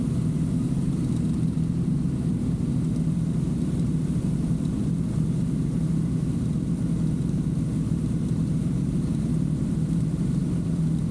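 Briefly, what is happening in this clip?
Kawasaki ZX-6R inline-four engine.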